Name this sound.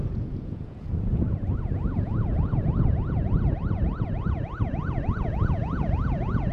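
siren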